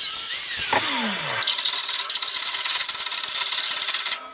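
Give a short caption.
Angle grinder working over a fresh weld on steel square tubing, a steady high grinding noise.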